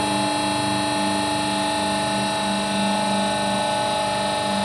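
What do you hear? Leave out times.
Hydraulic press power unit running with a steady mechanical hum and a pulsing low drone while the ram retracts.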